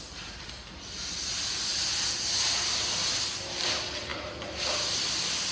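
Backing paper being peeled off air-release vinyl stripe: a steady hiss as the adhesive lets go, in two long pulls with a short break a little after three and a half seconds in.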